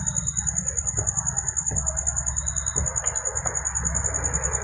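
A night insect trilling: one high pitch pulsing evenly about ten times a second. Under it come a faint low hum and a few soft scrapes and taps of a plastic squeegee pressing a vinyl decal onto the truck body.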